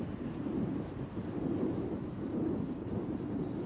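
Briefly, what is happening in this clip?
Wind buffeting the microphone of a camera carried on a moving bicycle: a steady low rumble that swells and dips, with the ride's road noise underneath.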